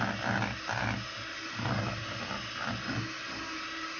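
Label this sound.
hand mixer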